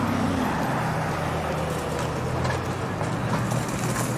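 Steady low hum of a stationary Alstom Citadis tram at a stop, under a general haze of street and crowd noise.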